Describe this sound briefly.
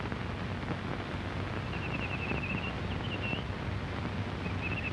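Continuous rushing, crackling noise like heavy rain, without speech, from the worn soundtrack of an early sound film.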